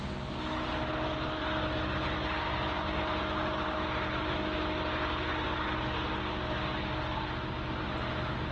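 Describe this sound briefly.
Diesel locomotive engines of a Norfolk Southern freight train running with a steady drone.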